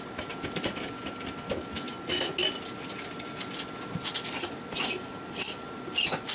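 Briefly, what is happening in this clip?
Small clicks, taps and clinks of a ceiling light fixture's glass dome shade and bulb being handled, unscrewed and screwed back.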